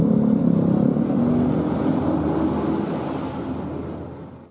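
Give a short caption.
Motor vehicle engine running close by.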